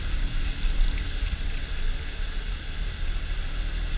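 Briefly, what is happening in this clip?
Honda Dio scooter running on the move, its engine hum mixed with wind and road noise.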